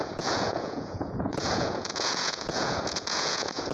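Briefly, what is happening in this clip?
Consumer fireworks battery (cake) firing shot after shot.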